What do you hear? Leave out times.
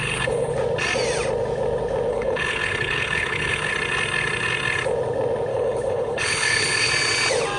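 Huina 1592 RC excavator's electric motors and gears whirring in short stop-start runs as the boom, arm and bucket move through a dig. It has several louder, higher bursts of whine.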